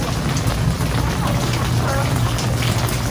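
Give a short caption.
Heavy rain falling on a paved alley: a steady hiss with many small drips and splashes.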